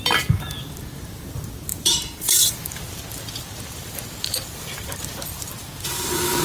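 Cast iron potjie pot lid and metal clinking against the pot a few times, the loudest clink about two and a half seconds in. A steady hiss sets in suddenly near the end.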